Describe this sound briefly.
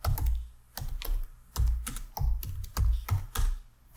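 Typing on a computer keyboard.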